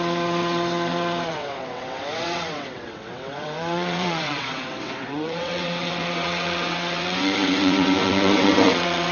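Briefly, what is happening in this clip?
RC airboat's electric propeller drive, an NTM PropDrive 50-60 brushless motor turning an APC 7x8 propeller, running as a loud, steady buzzing drone.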